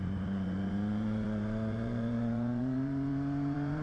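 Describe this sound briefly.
Triumph Street Triple 765 RS inline-three motorcycle engine with a Yoshimura exhaust.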